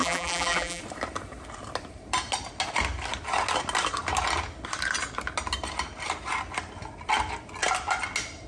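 A metal skimmer scraping and clinking against a bowl as shell-on razor clams are pushed off it into a pan of boiling water, making irregular clinks and knocks throughout.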